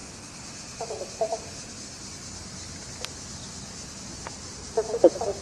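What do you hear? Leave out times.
Frogs croaking in short bouts of rapid calls.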